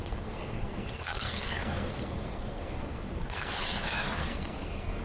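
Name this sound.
water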